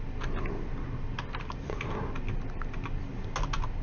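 Computer keyboard typing: faint, irregular key clicks as a short string of characters is entered.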